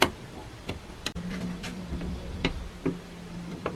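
Light clicks and taps of painted pressed-steel toy airplane parts being handled and fitted together by gloved hands: about seven irregular clicks, the sharpest just after the start. A faint steady hum runs underneath from about one and a half seconds in.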